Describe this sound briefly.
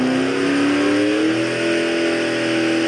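Modified pulling tractors' engines at full throttle.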